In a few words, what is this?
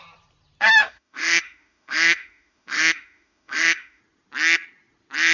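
duck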